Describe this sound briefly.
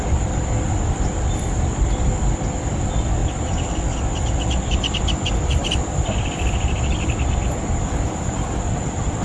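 Insects droning steadily in one high, unbroken tone over a low rumble.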